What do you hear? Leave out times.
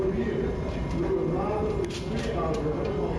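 Steady low roar of a gas-fired glory hole as a small glass piece on a blowpipe is reheated in it, with indistinct voices of people talking alongside.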